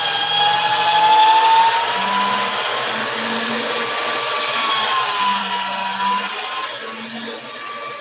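Small electric mixing appliance running with a steady motor whine that wavers slightly in pitch, blending translucent polymer clay into another clay.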